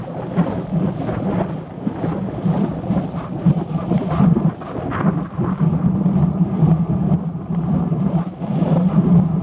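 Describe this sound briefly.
Wind rushing over and buffeting the microphone of a camera mounted on a moving road bike, a loud, steady, blustery rumble.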